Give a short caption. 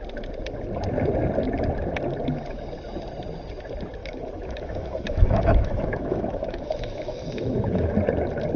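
Underwater scuba regulator breathing.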